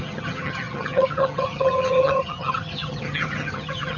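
A flock of young chickens clucking and peeping as they peck at feed, with one longer held call about two seconds in.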